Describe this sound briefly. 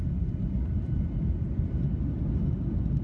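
Cabin noise inside a Boeing 737-900ER taxiing on the ground: the CFM56-7B jet engines run at low power under a dense, steady low rumble.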